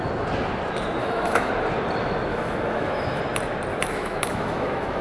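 Celluloid-type table tennis ball bouncing on the table: one sharp click about a second in, then three light clicks in quick succession near the end as it is bounced before a serve.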